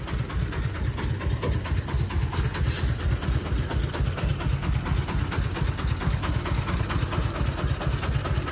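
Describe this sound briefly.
A công nông three-wheeled tipper truck's diesel engine, fitted with a 40 hp engine, running with a rapid even beat as the truck creeps along loaded with concrete blocks.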